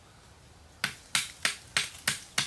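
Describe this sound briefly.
Hand tool working wood.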